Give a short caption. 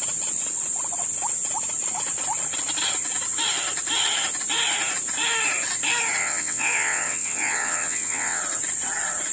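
White-breasted waterhen calling.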